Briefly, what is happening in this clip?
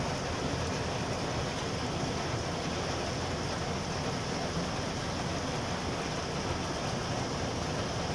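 Heavy rain pouring steadily onto flooded ground, a dense, even hiss without a break.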